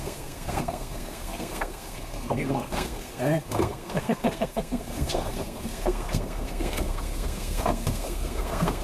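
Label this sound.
wind noise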